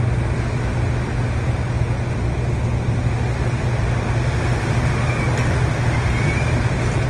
Soundscapes > Urban
windy ambience loop
recorded on an iphone 13 by me occasionally creaking and leaves can be heard
loop, outdoors, wind